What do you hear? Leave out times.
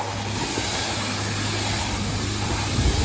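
Pressure washer lance spraying a high-pressure water jet onto a muddy compact loader: a loud, steady hiss with spattering.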